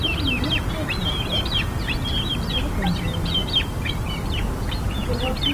workum, het zool: marina, berth h - the city, the country & me: marina
young coot and cuckoo in the distance
the city, the country & me: june 26, 2011